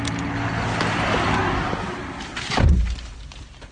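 A 2010 Toyota Camry's electric power-window motor whirring steadily for a couple of seconds and fading out. Just under three seconds in comes one loud thunk.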